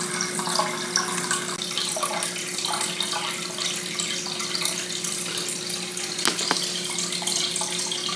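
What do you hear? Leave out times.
Aquarium filter running: a steady trickle and splash of water over a low, even hum.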